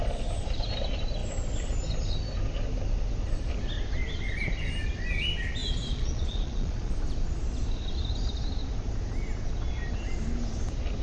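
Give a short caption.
Small birds chirping in short, scattered calls throughout, over a steady low outdoor background rumble.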